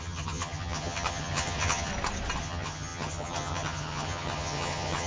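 A carriage horse's hooves clip-clopping at a steady pace on a paved road, over a steady low rumble, with light jingling from the ornaments hanging inside the caleche.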